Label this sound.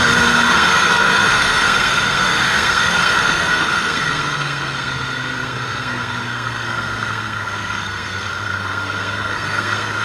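motorcycle engine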